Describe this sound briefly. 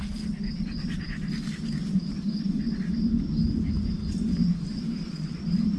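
Insects chirping steadily in a high, evenly pulsing trill, with faint scuffs of hiking shoes stepping on rock.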